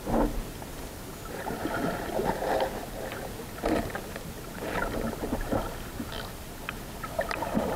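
Muffled underwater sound heard through a GoPro's waterproof housing: moving water swishes irregularly, with scattered short knocks and clicks.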